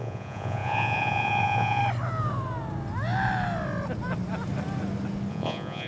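A classic car engine runs with a steady low rumble under a loud, high, drawn-out vocal call. The call is held on one pitch for about a second, then slides down, swings up and down again, and breaks into short voice sounds near the end.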